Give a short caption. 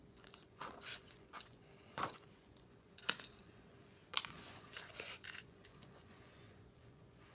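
Scattered small clicks and light rustles as spilled seed beads are picked up off a work mat by hand and dropped into a clear acetate box.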